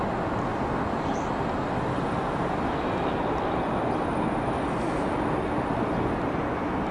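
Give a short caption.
SEPTA AEM-7 electric locomotive running slowly as it draws a commuter train into the station, a steady rushing noise that holds level throughout.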